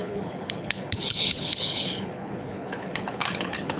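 Toy kitchen play pieces being handled: a few light clicks, then a scraping rub lasting about a second, then more clicks near the end.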